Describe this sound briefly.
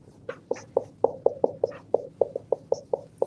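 Felt-tip marker squeaking on a whiteboard as lines and words are drawn.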